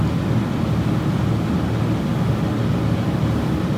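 Steady low room rumble and hiss with no distinct events, like ventilation running in a small room.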